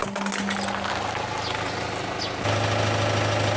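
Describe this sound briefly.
Car tyre rolling over and crushing plastic toys: plastic cracks and snaps several times over the car's steady engine idle, across a series of separate takes.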